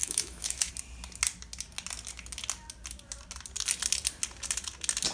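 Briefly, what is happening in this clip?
Foil wrapper of a Pokémon trading card booster pack crinkling as it is handled and torn open by hand: a rapid, irregular crackle of many small crinkles.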